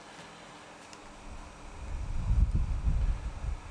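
A low, uneven rumble of air or handling noise on the microphone starts about one and a half seconds in and lasts about two seconds, much louder than the rest. Under it, a few faint ticks come from small scissors snipping a soft reptile eggshell.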